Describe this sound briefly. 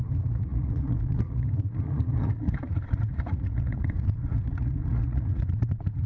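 Cyclocross bike ridden over bumpy grass and dirt, heard on an onboard action camera: a steady low rumble of wind and ground vibration with frequent short knocks and rattles from the rough surface.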